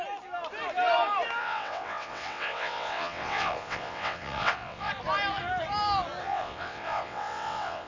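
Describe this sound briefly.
Spectators in the stands shouting and cheering over a babble of crowd chatter, with many voices overlapping.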